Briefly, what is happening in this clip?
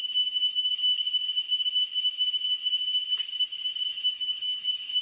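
A 3 kHz test tone played back from cassette tape on a Pioneer CT-W205R deck, a steady high-pitched beep wavering slightly in level while the tape-head azimuth is adjusted.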